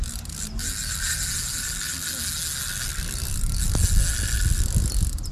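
Fishing reel ratcheting steadily for about five seconds while a hooked common carp is played on a hard-bent rod, then stopping suddenly; a single knock about three and a half seconds in.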